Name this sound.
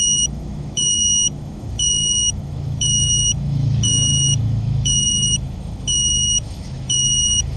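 drone beeper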